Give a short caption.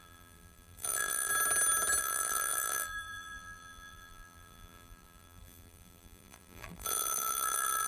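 Western Electric 2500DM Touch-Tone desk telephone's mechanical bell ringer ringing, rung from a line emulator. It rings in the standard US cadence.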